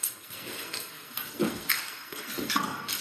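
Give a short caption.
Footsteps and scuffs on a debris-strewn floor: a string of irregular thumps and taps.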